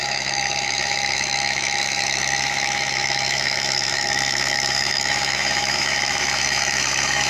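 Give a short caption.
Tractor diesel engine running steadily at a low, even pitch while hauling a heavily loaded sugarcane trailer, growing gradually louder as it comes closer.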